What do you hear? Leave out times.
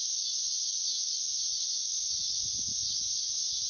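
Steady, high-pitched drone of an outdoor insect chorus.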